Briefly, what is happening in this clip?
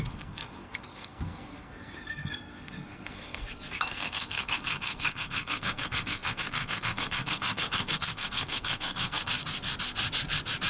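Hand sanding the bare aluminium housing of a vintage Stanley electric drill: rapid, even back-and-forth rubbing strokes.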